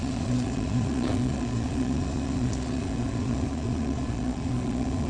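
Steady low electrical hum with a light hiss, and one faint click about a second in.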